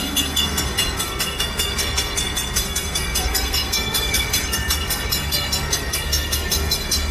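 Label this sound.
crossing bell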